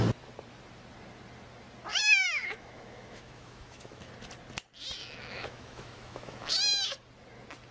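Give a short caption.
Kittens meowing.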